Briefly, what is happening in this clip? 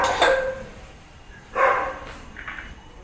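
A dog barking in the background, a few short barks.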